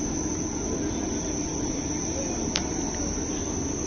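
Open-air ambience at a gathering: a steady high-pitched buzz over a low murmur and rumble from the crowd. A single sharp click comes nearly two and a half seconds in.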